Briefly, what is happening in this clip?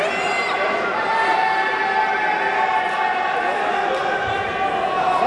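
Overlapping voices of spectators and coaches talking and shouting in a large gymnasium hall around a jiu-jitsu match.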